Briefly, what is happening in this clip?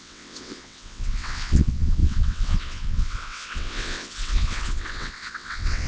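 Wind buffeting the microphone in gusts, a low rumble that comes and goes.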